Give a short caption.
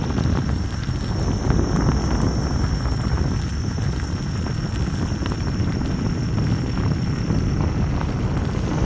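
Wind buffeting the microphone over a steady crackling rumble of tyres rolling on a gravel path at speed.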